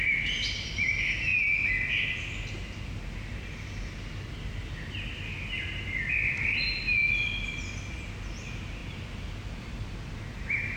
Aronia, Italy. Early morning - blackbird, lonely walker.
Italy, street, blackbird, footsteps, Arona